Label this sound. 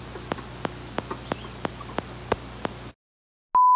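bleep tone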